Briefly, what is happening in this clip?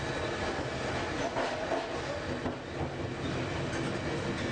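Running noise of a Budd-built stainless steel passenger train on the move.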